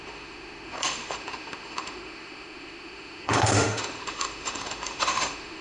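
Scissors snipping a plastic bottle in light clicks, then put down on the table with a loud knock about three and a half seconds in, followed by a run of small clicks and crackles as the cut plastic bottle is handled.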